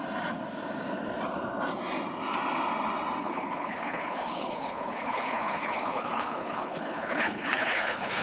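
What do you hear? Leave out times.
Blowtorch flame running with a steady rushing hiss as it is played on aluminium drink cans, melting through the metal.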